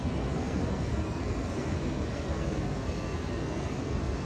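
Freight train of autorack cars rolling past: a steady rumble and rush of steel wheels on rail.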